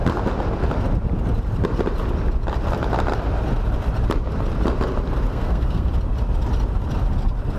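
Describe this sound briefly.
Car driving, heard from a camera mounted on its hood: engine and road noise with heavy wind rumble on the microphone.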